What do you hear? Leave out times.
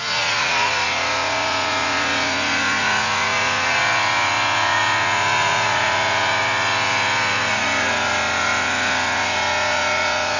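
High-speed grinder-style rotary polisher spinning a buffing wheel against a sanded metal tank, a steady motor whine.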